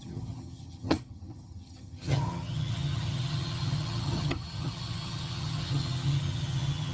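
A motor-driven machine switches on a little over two seconds in and runs with a steady low hum. There is a sharp click just before it starts and a single knock about four and a half seconds in.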